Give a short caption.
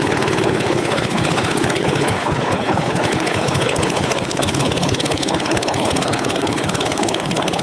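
Long-tail boat engine running steadily at close range, a fast, even chugging that continues throughout.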